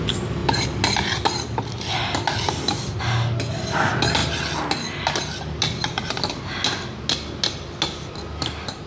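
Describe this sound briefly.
Metal fork and spoon clinking and scraping against a bowl while stirring and scooping noodles: many quick, uneven clicks.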